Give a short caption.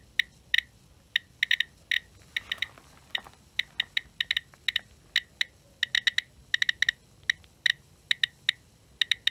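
Thermo Scientific RadEye B20 survey meter's audible count clicks: short high chirps at irregular, random intervals, coming in dense clusters at times. It is counting radiation from blast furnace slag at an elevated dose rate of about 1 µSv/h.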